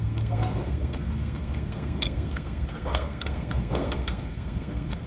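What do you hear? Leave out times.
Eating at a table of small porcelain bowls: irregular sharp clicks and ticks of chopsticks against the bowls, mixed with chewing of crispy fried snakeskin gourami.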